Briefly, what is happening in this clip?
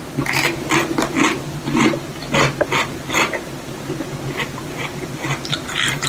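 Crunching of a ridged Estrella potato chip being chewed.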